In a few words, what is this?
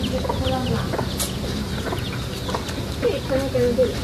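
chicken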